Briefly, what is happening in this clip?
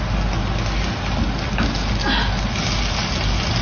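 A thin layer of beaten egg sizzling in a rectangular nonstick tamagoyaki pan over a gas flame. A few light taps of chopsticks against the pan come as the egg sheet is lifted and turned.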